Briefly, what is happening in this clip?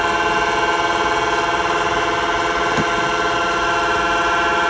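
Apple Lisa 2/10 computer running while it boots from its 10 MB hard drive: a steady hum and whine from the machine's fan and spinning drive, made of several steady tones that hold unchanged.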